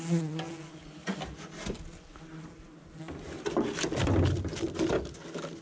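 Flying insects buzzing close to the microphone in a steady drone. A run of knocks and rustles around three and a half to five seconds in is the loudest part.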